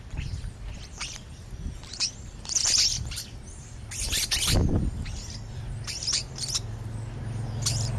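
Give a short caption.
European starlings chattering close by: many short, high chirps and squawks in quick clusters.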